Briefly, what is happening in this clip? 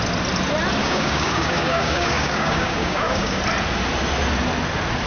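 City road traffic circling a roundabout: car and van engines and tyre noise passing close by.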